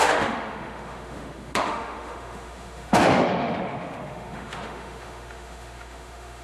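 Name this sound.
baseball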